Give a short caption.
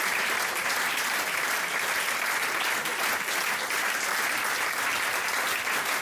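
Audience applauding, a dense and steady clapping from many hands.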